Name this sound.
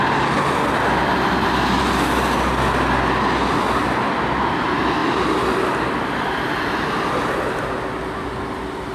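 bus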